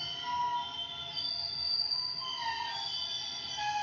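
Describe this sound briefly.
Train wheels squealing against the rails: several shrill tones overlapping and shifting in pitch, over a low rumble from the rolling train.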